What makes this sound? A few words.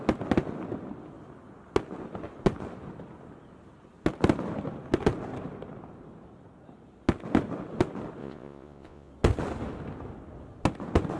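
fireworks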